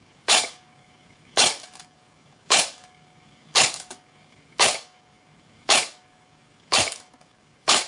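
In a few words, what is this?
airsoft gun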